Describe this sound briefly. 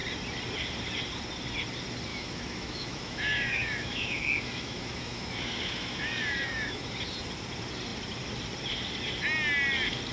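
Wild birds calling.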